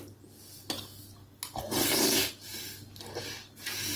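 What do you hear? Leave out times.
Someone eating with a metal spoon: the spoon clinks and scrapes against a plate at irregular moments, between chewing and other mouth noises.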